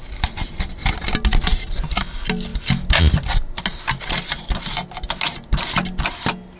reel to reel tape machine tape and spool handling threading2
handling, machine, reel, spool, tape, thread, threading, up